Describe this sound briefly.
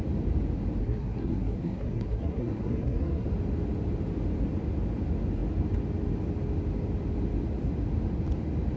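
Airbus A320 cabin noise in flight on descent: a steady low rumble of the engines and airflow, with a constant hum.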